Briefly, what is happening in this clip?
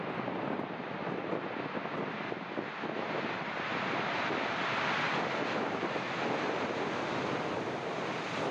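Boeing 787-8 landing on a flooded, wet runway: the jet engines and the hiss of water spray from the wheels through touchdown and rollout.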